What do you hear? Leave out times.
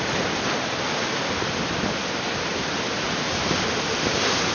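Sea surf churning into white foam around rocks, a steady loud rush of water.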